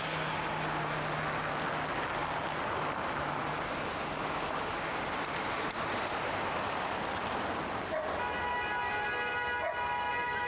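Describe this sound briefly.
City street traffic: car and motor-scooter engines running and passing over cobbles, with a steady low engine hum in the first part.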